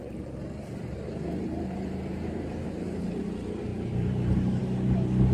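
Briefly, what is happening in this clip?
A boat's motor running.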